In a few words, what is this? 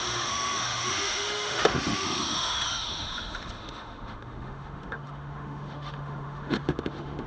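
servo motor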